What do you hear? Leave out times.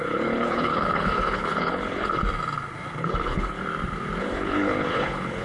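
Single-cylinder four-stroke engine of a 2014 Honda CRF250R motocross bike ridden hard, revving up and down repeatedly as the rider opens and shuts the throttle and shifts, with scattered knocks from the rough track.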